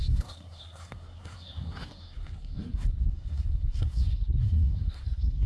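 Outdoor garden ambience: small birds chirping in the background over irregular low thumps and rumbling. The thumps are loudest in the first half-second and come back in the second half.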